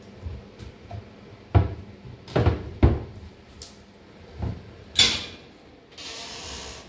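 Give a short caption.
Wooden kitchen cabinet doors being opened and closed by hand: a series of knocks and thuds from the doors and their knobs.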